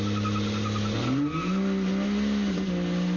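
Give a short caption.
Straight-piped 6.7 Cummins turbo-diesel heard from outside the truck as it pulls away and accelerates. The exhaust note climbs and drops back several times as it goes through the gears.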